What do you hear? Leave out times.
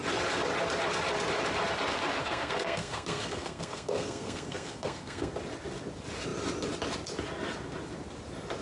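Razor scraping through lathered stubble in a wet shave.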